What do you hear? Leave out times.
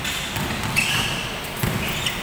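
Basketball bouncing on a hardwood gym floor in irregular thuds, with short sneaker squeaks on the court during play.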